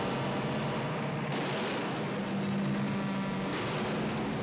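A convoy of diesel semi-trucks driving together, their engines running loud and steady under a continuous rushing noise, which gets brighter about one and a half seconds in and again near the end.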